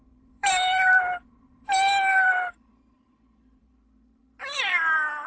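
A cat meowing three times, each meow under a second long; the last one rises and then falls in pitch.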